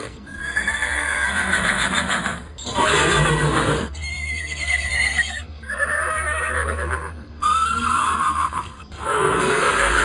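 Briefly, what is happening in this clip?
A horse neighing and whinnying over and over, in a string of separate calls with abrupt breaks between them.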